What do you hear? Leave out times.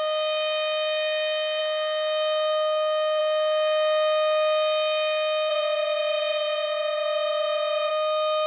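Federal Signal STH-10B omnidirectional tornado siren sounding a steady, unwavering tone during a siren test, loud and close. The pitch holds level throughout, with only slight swells in loudness.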